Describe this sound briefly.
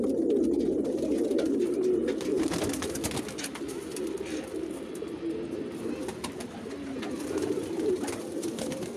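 A flock of domestic high-flyer pigeons cooing together in a continuous low murmur, with many small sharp taps and clicks scattered through it.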